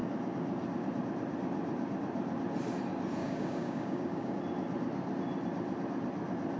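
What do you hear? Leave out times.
JR East 719 series electric trains standing at the platform, their onboard equipment giving a steady low hum.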